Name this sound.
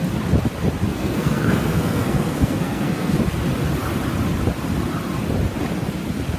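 wind and rain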